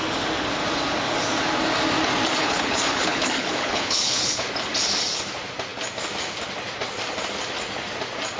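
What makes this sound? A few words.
freight train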